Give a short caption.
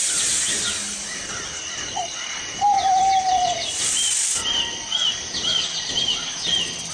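Forest ambience of birds calling.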